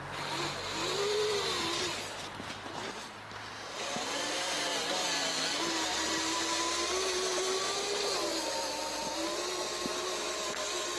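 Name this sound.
RC truck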